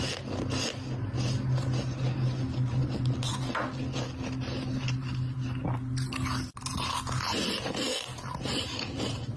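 Freezer frost being crunched and scraped close to the microphone: irregular crunches and scrapes, loudest a couple of seconds from the end, over a steady low hum.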